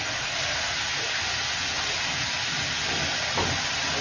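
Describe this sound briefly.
Panch phoron (Bengali five-spice seeds) crackling and popping in hot oil in a kadai.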